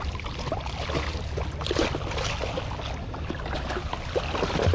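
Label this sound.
kayak hull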